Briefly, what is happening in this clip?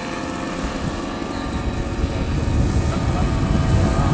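Distant paramotor engine and propeller droning steadily overhead.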